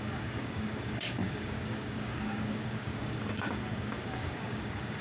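A few light clicks and taps from a porcelain lamp socket being handled and unscrewed into its two halves: a pair about a second in and a sharper cluster a little past halfway. Under them runs a steady low hum.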